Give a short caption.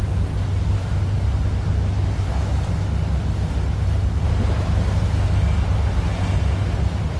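Boat under way: its engine running as a steady low drone, with rushing water and wind over it.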